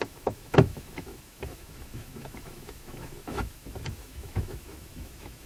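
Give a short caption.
Plastic interior trim panel being worked loose by hand from around the rear window, giving irregular clicks and knocks of the panel and its clips with light rustling.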